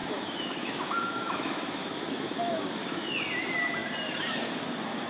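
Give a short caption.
Outdoor ambience: a steady hiss with a constant high tone, crossed by a few short whistled animal calls, several gliding down in pitch.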